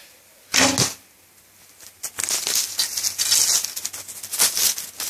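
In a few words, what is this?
recurve bow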